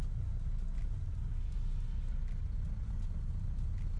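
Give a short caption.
Semi-truck's diesel engine running as a steady low rumble, heard from inside the cab while the truck rolls slowly, with occasional faint clicks and rattles.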